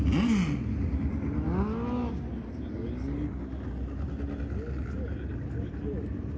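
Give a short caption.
Midget race car engines running and revving at low speed, their pitch wavering up and down.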